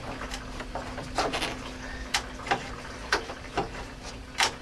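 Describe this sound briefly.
Plastic push-pin retainer clips being pried and pulled out with side cutters and a screwdriver.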